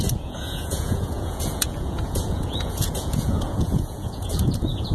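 Steady low rumble with scattered light clicks of a hand tool being handled, and a bird chirping a few times near the middle and again near the end.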